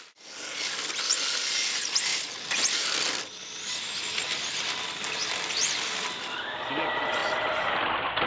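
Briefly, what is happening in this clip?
Electric RC drift cars (HPI E10) running on asphalt: repeated rising motor whines as they accelerate, over a steady hiss of tyres scrubbing the road.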